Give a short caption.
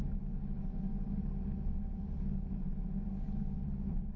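Glastron GS205 bowrider's engine running steadily under way, a constant low drone, with wind and water noise over it.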